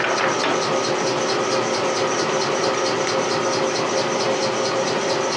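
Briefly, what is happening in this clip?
Metal lathe running steadily with a constant hum and whine while taking a light facing cut on a brass part.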